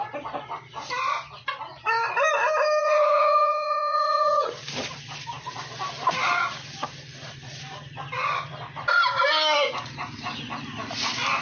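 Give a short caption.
Chickens clucking in quick repeated notes.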